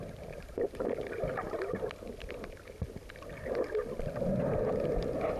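Muffled underwater sound picked up by a camera held below the surface: sloshing and bubbling water that swells a few times, with scattered sharp clicks.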